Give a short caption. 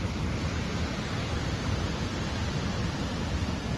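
Steady rushing of Tahquamenon Falls, a broad river pouring over a waterfall and churning below it, heavy in the low range.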